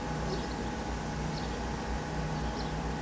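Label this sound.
bird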